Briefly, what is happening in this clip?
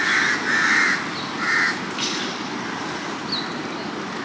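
Crows cawing: short harsh caws in repeated bouts of three to five.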